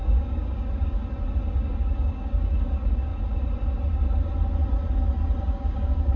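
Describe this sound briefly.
Steady flight-deck background noise of a parked Airbus A350: a constant low rumble with several unchanging fan-like whining tones from the cockpit ventilation and equipment cooling.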